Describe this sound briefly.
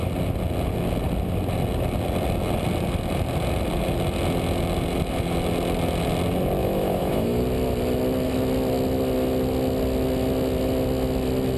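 The engine of a Spacewalker radio-controlled model plane running in flight, heard close up from a camera mounted on the plane.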